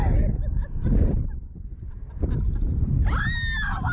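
Rush of air buffeting the microphone of a slingshot ride's onboard camera in flight. Near the end, a rider gives one long, high-pitched scream that rises and then falls.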